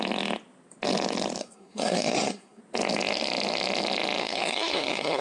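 Loud rasping, fart-like noise in bursts: one stops under half a second in, two short blasts follow, then a long one starts about two and a half seconds in.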